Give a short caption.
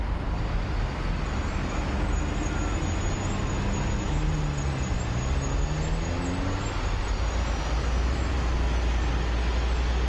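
Steady low rumble of heavy vehicles and road traffic.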